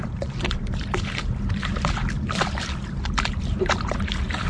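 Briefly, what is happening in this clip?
Wake boat's inboard engine rumbling slowly in and out of gear as it comes up to a dock, with scattered small knocks and splashes.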